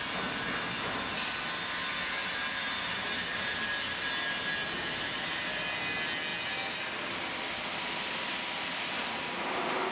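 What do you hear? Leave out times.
Clear plastic shrink film crinkling and rustling as it is pulled by hand over the rollers of a shrink wrapping machine, over a steady loud mechanical hiss with a few faint steady tones.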